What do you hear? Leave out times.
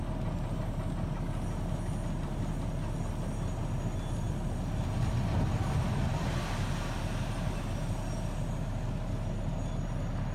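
Heavy hydraulic excavator running steadily as it breaks up a concrete bridge, its diesel engine drone steady throughout.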